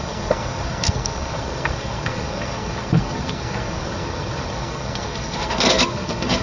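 Thin aluminium folding windscreen being handled and unfolded, giving two brief metallic rustles near the end. Before that there is only a faint steady hiss with a few small ticks and one dull knock about three seconds in.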